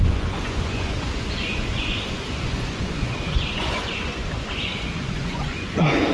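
Swamp ambience with birds calling now and then over a steady low background, and water sloshing as someone wades slowly through knee-deep water. A louder slosh or splash comes about six seconds in.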